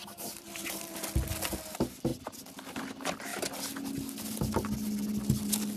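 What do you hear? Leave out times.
Hands rubbing and pressing peel-and-stick membrane onto plywood sheathing while its release-paper backing rustles and crackles as it is peeled away.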